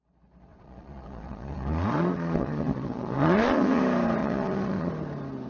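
A car engine accelerating hard. It fades in, climbs in pitch about one and a half seconds in, drops back, then climbs again to its loudest about three seconds in before its pitch and loudness fall slowly away.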